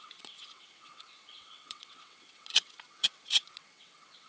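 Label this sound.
seed husks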